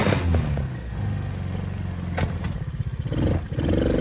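ATV engine running under throttle: a loud rev at the start whose pitch falls away over the first second, uneven running through the middle with one sharp clack, then the revs climbing again near the end.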